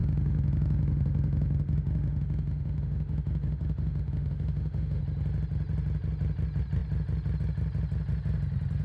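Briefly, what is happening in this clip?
The Harley-Davidson Street XG500's 500 cc liquid-cooled V-twin idling steadily, heard close to the exhaust.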